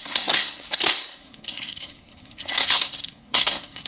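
Sharp plastic clacks and rattles in several quick clusters: a Nerf banana magazine is pushed into the magazine well of a Nerf Modulus Recon Mk II blaster and jiggled. The nub on the back of the magazine stops it from sliding far enough to lock into place.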